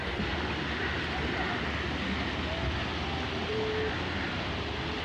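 Steady rush of flowing stream water, with faint distant voices under it.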